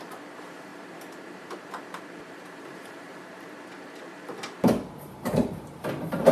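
A few faint ticks of screws and a small Allen wrench being worked. From about four and a half seconds in, a run of louder knocks and clatter as the back cover panel of a milking unit is pulled off and handled.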